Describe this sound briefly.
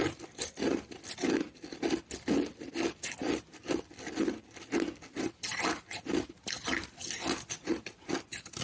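Close-up crunching of frozen craggy ice being bitten and chewed.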